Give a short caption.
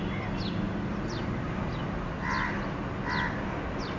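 House sparrows chirping: many short, high, quickly falling chirps throughout.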